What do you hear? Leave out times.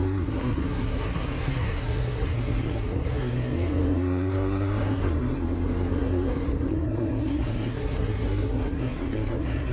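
Yamaha Tracer 7's 689 cc parallel-twin engine running through an aftermarket GPR exhaust under riding load.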